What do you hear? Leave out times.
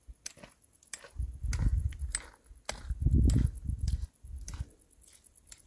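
Footsteps crunching and squelching on a wet mountain trail, with irregular clicks and rustling.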